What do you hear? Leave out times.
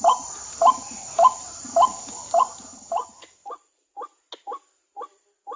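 White-breasted waterhen calls played through a small portable speaker as a lure.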